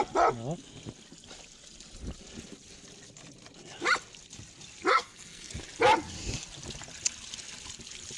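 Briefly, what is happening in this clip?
Dog barking over and over, sometimes single barks and sometimes quick runs of four or five, with water trickling faintly from an outdoor tap.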